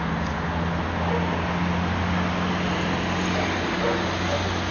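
A steady low engine hum, like a motor vehicle running nearby.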